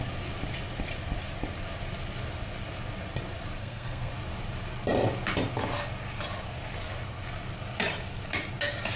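Soaked rice and vegetables sizzling in oil in an aluminium pressure cooker while a metal spoon stirs them, with a few sharp knocks and scrapes of the spoon against the pot about five and eight seconds in.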